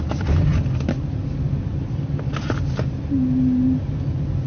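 Unboxing handling sounds: a few light clicks and rustles of the phone box and its packaging over a steady low background rumble, with a short steady hum a little after three seconds.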